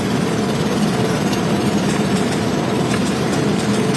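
Steady hum of an idling engine over outdoor street noise.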